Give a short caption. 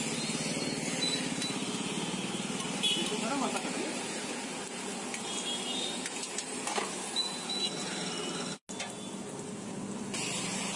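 Malpua batter deep-frying in a large wok of hot oil: a steady sizzle and bubbling, over background voices and street traffic.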